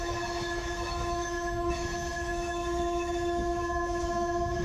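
Train horn sounding one long, steady note over the low rumble of the moving train. The note cuts off near the end.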